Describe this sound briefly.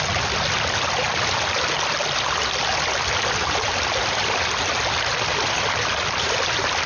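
Shallow rocky stream running fast over stones and small drops: a steady, even rush of splashing water, bright and hissy with little low rumble.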